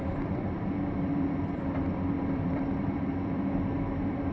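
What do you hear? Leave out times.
Cat 349 excavator's diesel engine and hydraulics running steadily under digging load, heard from inside the operator's cab, with a steady hum.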